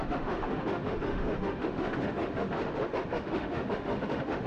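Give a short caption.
Double-headed steam locomotives 3016 and 3642 working hard up a steep grade: a rapid, continuous chuffing of exhaust beats over the clatter of the carriages' wheels, heard from an open carriage window.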